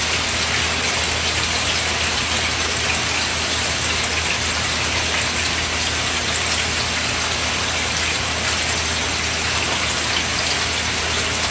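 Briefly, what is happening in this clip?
Steady rain falling at night, a constant hiss of many small drop patters, over a steady low hum.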